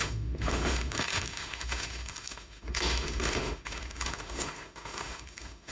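A clear plastic packaging bag crinkling and rustling as it is handled and opened, in irregular bursts with the loudest crackles about three seconds in.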